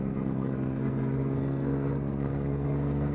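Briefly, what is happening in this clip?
Kawasaki Z900 inline-four through a LeoVince LV10 Carbon slip-on silencer, heard close to the exhaust while riding. The engine note climbs under throttle and falls back in long sweeps, with several sudden drops in pitch at gear changes.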